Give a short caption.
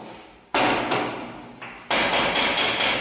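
Loud bangs and clattering from work on a new metal window frame and grille.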